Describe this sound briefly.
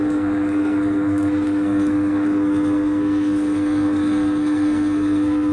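A steady hum at one low pitch, with a fainter higher tone above it and faint room hiss.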